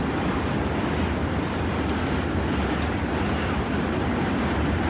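Steady low rumble of outdoor background noise, with no single sound standing out.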